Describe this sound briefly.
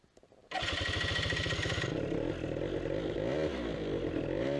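Quad bike (ATV) engine starting: a short first burst.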